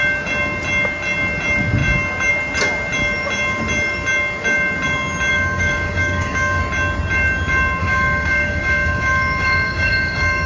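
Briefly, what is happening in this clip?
Railroad crossing warning bells ringing steadily and pulsing as the crossing activates and the gate arms lower.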